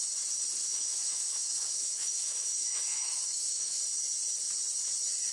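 Kitchen faucet's pull-down spray head running, a steady hiss of fine streams of water falling into the sink basin.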